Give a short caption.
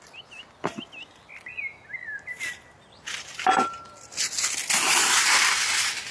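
Aluminium foil crinkling and rustling in bursts as hands open and fold foil packets, with a few sharp clicks and knocks.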